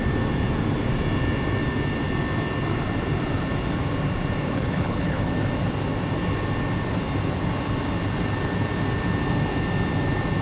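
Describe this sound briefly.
Helicopter in flight, its engine and rotor noise steady, with a high whine held over it.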